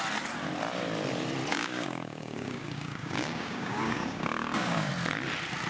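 Motocross dirt bike engine revving hard, its pitch rising and falling again and again with the throttle. The sound cuts off suddenly near the end.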